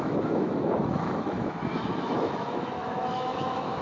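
Several ROK Senior racing karts' 125 cc two-stroke engines buzzing together in a steady mixed drone as the pack runs around the track.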